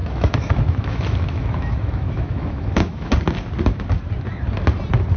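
Aerial fireworks display: a continuous low rumble of booms with sharp bangs and crackles breaking through, the loudest pair about two and a half seconds in.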